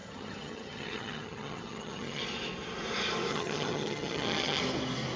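An engine drone growing steadily louder, with a low steady hum setting in about three and a half seconds in.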